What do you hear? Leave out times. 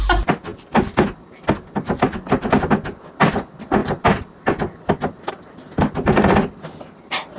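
Irregular taps and knocks of a hand on flat, handleless wall-cabinet panels, one after another, as someone feels for the way they open.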